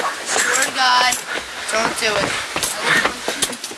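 Indistinct voices with short vocal sounds, mixed with a few clicks and knocks.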